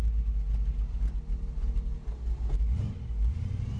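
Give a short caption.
The 1960 Chevrolet Biscayne's engine runs with a strong low exhaust rumble throughout.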